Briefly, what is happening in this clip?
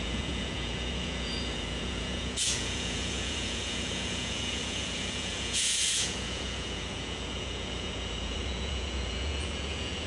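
Diesel locomotive of an exo commuter train running with a steady low engine rumble as the train moves past and away.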